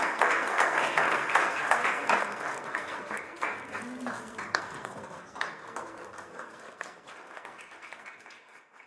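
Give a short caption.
Audience applauding after the final piece.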